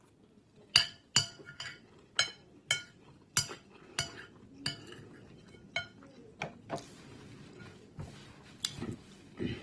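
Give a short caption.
Close eating sounds.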